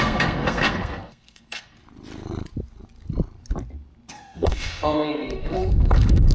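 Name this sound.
pallet jack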